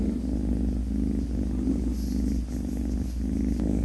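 A sleeping kitten purring steadily and rapidly while she is stroked and her paw is handled.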